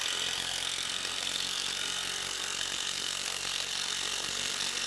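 A DeWalt cordless impact driver hammering a long structural screw into a pressure-treated wood deck joist. The fast impacting runs steadily and loudly throughout.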